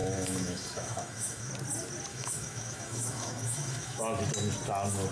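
Crickets make a steady high trill, with a separate chirp repeating about twice a second. A man's voice sounds briefly at the start and again from about four seconds in, and there is one sharp click about four and a half seconds in.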